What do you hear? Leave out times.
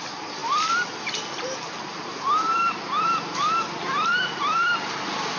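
Baby macaque crying in short, arched squeaky calls: a single call.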